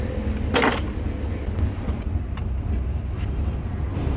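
A heavy ZF truck gearbox housing set down on a wooden pallet with one loud clunk about a second in, over a steady low rumble. A few light clicks follow near the end.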